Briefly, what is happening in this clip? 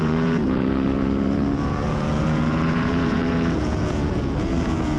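Sport motorcycle engine at speed on a race track.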